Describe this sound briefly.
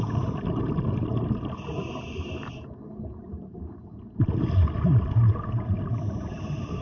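Scuba diver's regulator breathing, heard underwater.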